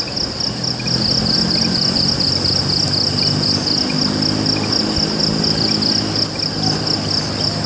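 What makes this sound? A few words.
cricket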